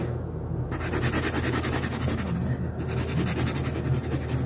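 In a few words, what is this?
pencil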